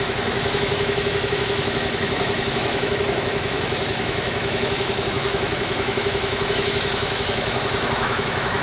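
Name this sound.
motorcycle engine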